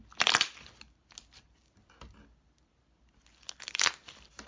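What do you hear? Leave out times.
Thick green slime squished and stretched by hand.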